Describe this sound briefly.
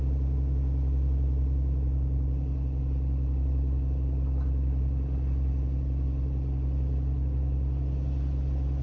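Boat's engine running steadily under way: a loud, even low hum that holds the same pitch throughout, over a steady hiss.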